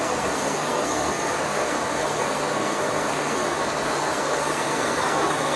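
62 kVA diesel generator set with a freshly overhauled Tata six-cylinder engine, running steadily.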